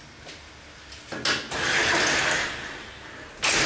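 Garage door being pulled shut: a rushing slide lasting a second or two, then a loud bang as it closes near the end.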